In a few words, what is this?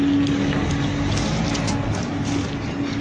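motor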